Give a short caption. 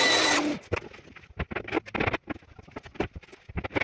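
Sped-up workshop sounds: scattered knocks and clatter of tools and timber being handled.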